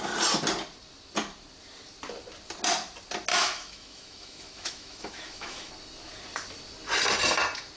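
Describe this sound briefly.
Metal clinks, clanks and scrapes as a turkey roast on the Power Air Fryer Oven Elite's rotisserie spit is slotted into the oven, mixed with knocks of a glass baking dish; a string of short sharp sounds with pauses between.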